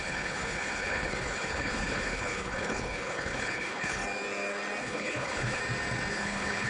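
Kenwood 250 W electric hand mixer running steadily, its beaters whisking stiffly beaten egg whites in a glass bowl as the yolks go in.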